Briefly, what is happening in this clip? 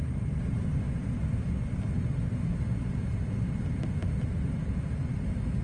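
Cabin noise inside a Boeing 787-8 Dreamliner on approach: a steady, deep rumble of engine and airflow noise heard through the fuselage, with a faint steady whine above it.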